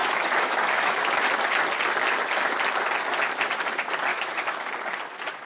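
Audience applauding: a dense, steady clapping that tapers off near the end.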